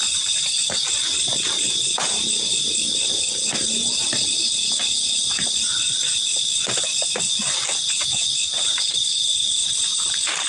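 Steady high-pitched chorus of night insects, with scattered sharp clicks and crackles on top, the loudest about one and a half seconds in.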